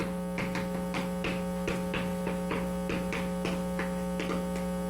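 Chalk tapping and scraping on a chalkboard in short strokes, a few per second, while writing. A steady electrical hum runs underneath.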